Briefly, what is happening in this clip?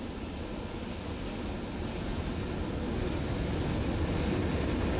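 A freight train hauled by an EH200 twin-unit electric locomotive approaches and runs through a station.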